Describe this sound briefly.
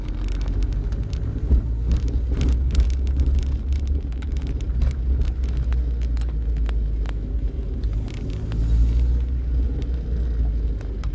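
Car driving through town streets, heard from inside the cabin: a steady low rumble of engine and road.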